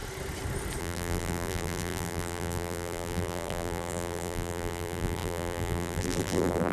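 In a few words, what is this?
bicycle riding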